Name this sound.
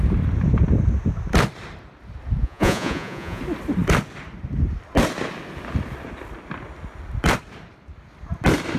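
fireworks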